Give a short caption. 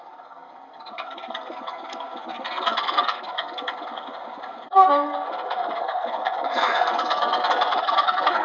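Sutton's Locomotive Workshop OO gauge Class 24's DCC sound decoder playing its diesel engine sound through the model's small speaker.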